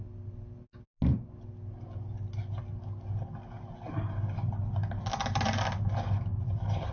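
Boxwood sprigs and deco mesh being handled as stems are pushed into a floral block behind a bow: crinkling and rustling, loudest a little past the middle, after a single sharp click about half a second in, over a faint low hum.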